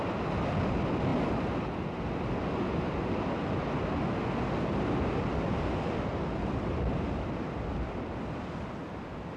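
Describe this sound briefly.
Heavy surf surging and breaking in a narrow rocky sea channel.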